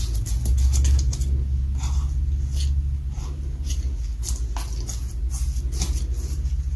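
Metal palette knife mashing and stirring thick acrylic paint and chunks of frozen paint, giving irregular wet clicks and smacks, over a steady low hum.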